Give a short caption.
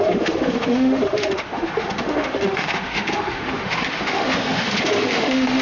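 Several domestic pigeons cooing, overlapping low calls throughout, with scattered light clicks among them.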